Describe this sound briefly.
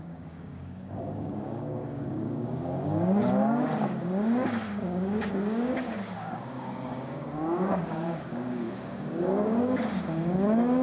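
Toyota Corolla drift car's engine revving up and down again and again through a drift, with its tyres skidding on wet asphalt.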